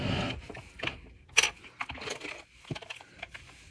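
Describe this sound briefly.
Small objects being handled and set down on a table.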